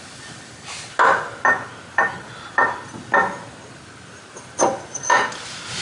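Sharp metallic clicks and knocks, about seven in two irregular groups, as an aluminum water pump pulley is fitted onto the water pump hub and shifted about while its bolt holes are lined up.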